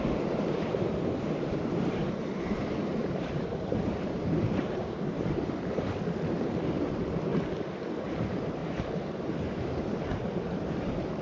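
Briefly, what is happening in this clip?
Sea waves surging and washing over shoreline rocks, with wind buffeting the microphone.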